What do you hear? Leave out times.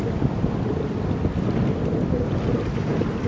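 Wind buffeting the microphone: a low, rumbling noise throughout.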